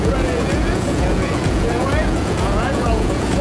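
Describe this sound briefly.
Loud, steady engine drone of a light jump plane heard inside its cabin, with indistinct voices rising and falling over it.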